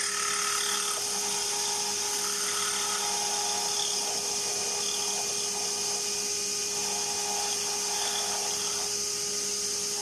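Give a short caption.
JET wood lathe running, its motor giving a steady whine.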